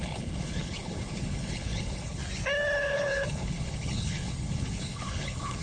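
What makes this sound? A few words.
cat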